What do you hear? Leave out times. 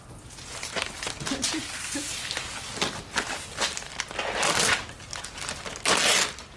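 Clear plastic stretch wrap crinkling and tearing as it is pulled off a butcher block countertop by hand, in several short bursts.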